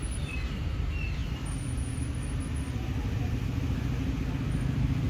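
Low, steady rumble of a train at the station, slowly growing louder.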